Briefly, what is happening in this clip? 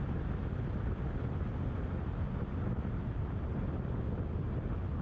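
Steady wind rush on the microphone with engine and road noise from a Kymco scooter riding at a constant speed; the deep rumble stays even throughout.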